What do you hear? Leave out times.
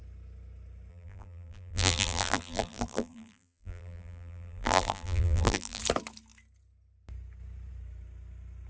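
Car tyre rolling over and crushing hard plastic toys one after another: about five separate bursts of cracking and breaking plastic.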